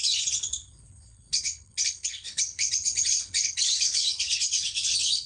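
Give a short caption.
Small pet parrots chattering in long, fast, high-pitched runs, broken by a few short pauses.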